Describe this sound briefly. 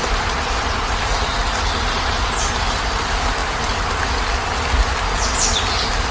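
Steady rain falling.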